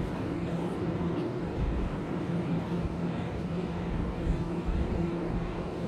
Soundscapes > Urban
Subway ride NYC
Riding inside the NYC train between stops Classon and Bedford Nostrand. Recorded on an H4n Pro. Doors open and close.
inside, metro, train